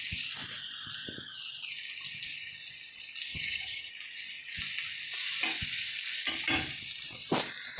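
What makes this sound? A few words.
frying food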